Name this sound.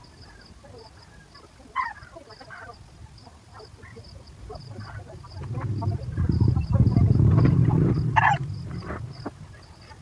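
rooster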